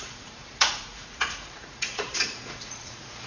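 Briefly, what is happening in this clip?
Footsteps of hard-soled shoes on a hard classroom floor: about six short sharp clicks, unevenly spaced, over a faint low room hum.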